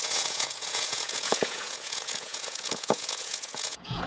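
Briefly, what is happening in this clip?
A diesel-soaked sponge at the air intake is lit with a match and burns with a hiss and crackle that grows louder.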